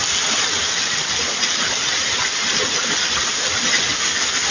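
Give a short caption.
Heavy rain falling in a steady hiss, with runoff pouring off a roof edge close by and splashing onto wet ground.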